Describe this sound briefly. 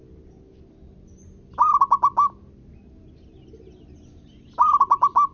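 Zebra dove (perkutut) cooing.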